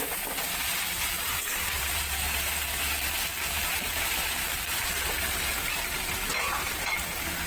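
Kangkong (water spinach) just added to a hot pan of golden-brown garlic, sizzling steadily in the oil, with a couple of brief sharper crackles about two thirds of the way in.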